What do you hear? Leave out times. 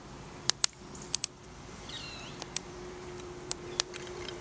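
Small fire of split kindling and shavings crackling, with sharp irregular snaps and pops as split sticks are laid on it. A bird chirps briefly several times.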